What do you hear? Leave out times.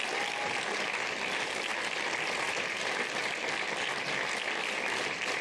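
Audience applauding steadily, many hands clapping at once without a break.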